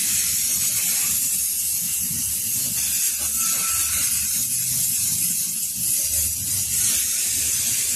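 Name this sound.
spray can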